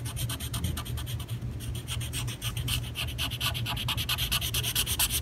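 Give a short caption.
Felt-tip marker rubbing back and forth on paper in quick, repeated strokes as a patch is coloured in solid.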